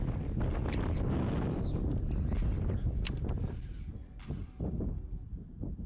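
Wind rumbling on the camera microphone with a string of knocks and clatter from handling and movement on the boat deck, easing off after about four seconds.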